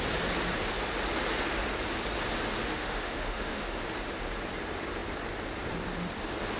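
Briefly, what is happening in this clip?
Car driving in heavy rain, heard from inside.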